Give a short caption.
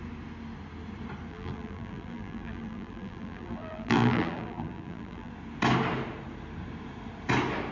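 Diesel engine of heavy earthmoving machinery running steadily.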